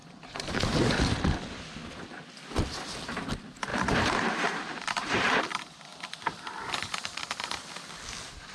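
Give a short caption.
Wood cracking and breaking in a series of separate bursts during tree work.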